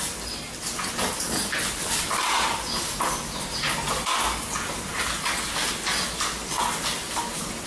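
Two small dogs eating kibble mixed with egg from plastic bowls on a tile floor: irregular clicks and knocks of bowls, teeth and claws, with two louder knocks about 2.3 and 4.1 seconds in.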